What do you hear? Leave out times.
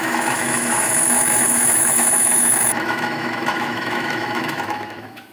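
Small electric power tool running while a hole is enlarged into an oblong slot.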